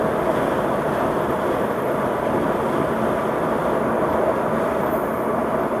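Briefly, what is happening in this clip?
Steady road and tyre noise of a car driving along a worn, gravelly concrete road, heard from inside the cabin.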